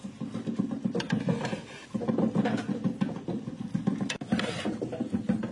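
A loud, steady, low engine-like rumble with a few sharp clicks or knocks on top.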